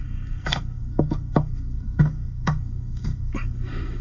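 Flathead screwdriver prying at a stuck windshield washer pump in its reservoir grommet: about eight sharp, irregular clicks and scrapes.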